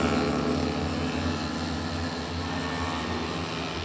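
Several derny pacing motorbikes running steadily as a group, their small engines passing close and then fading gradually as they move off around the track.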